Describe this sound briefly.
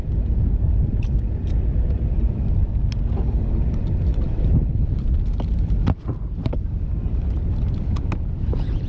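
Steady low rumble of wind buffeting the microphone aboard a small fishing boat, with the boat's engine running underneath. A few sharp clicks and knocks cut through.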